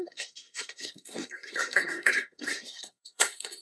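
Small red Christmas ornament balls shifting and knocking inside a clear plastic tube as it is tipped and handled: an uneven run of light plastic clicks and rustles, with one sharper knock near the end.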